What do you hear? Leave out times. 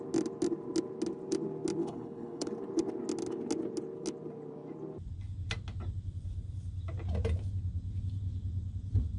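Side-cut can opener being cranked around the rim of an aerosol shellac can, clicking as it cuts through the metal.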